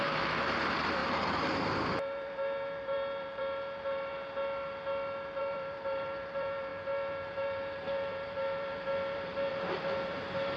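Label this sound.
level crossing bell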